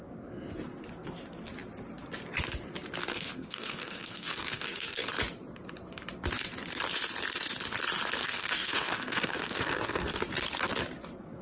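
Foil booster pack wrapper of a Magic: The Gathering Core Set 2020 promo pack crinkling and tearing as it is opened and the cards are pulled out. It starts about two seconds in, pauses briefly near the middle, and stops about a second before the end.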